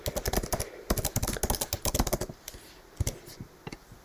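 Computer keyboard typing: a quick run of keystrokes lasting about two seconds, then a few separate clicks near the end.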